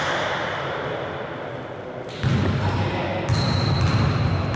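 Sports-hall ambience: indistinct voices of players and onlookers echoing in a large hall, with a basketball bouncing on the hardwood court. A thin, steady high tone comes in about three and a half seconds in and lasts a little over a second.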